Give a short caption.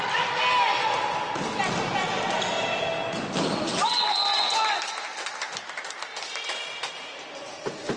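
A handball bouncing on a wooden sports-hall floor during play, echoing in the large hall, under steady shouting and calling from players and coaches.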